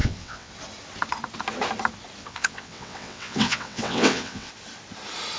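Handling noise: scattered light clicks and rustles as multimeter test probes and their leads are picked up and the probe tips are set against the legs of a small film capacitor.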